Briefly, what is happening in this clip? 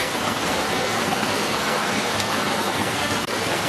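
Running water, a steady even rush.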